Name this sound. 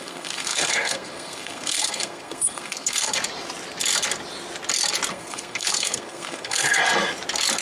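ratchet wrench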